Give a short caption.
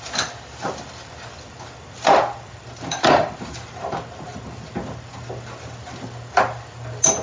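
Scattered knocks, clatter and rustling of parts being handled while someone searches for the cam base gasket.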